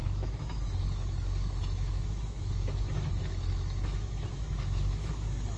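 Steady low engine hum, like a motor idling, with no change in pitch.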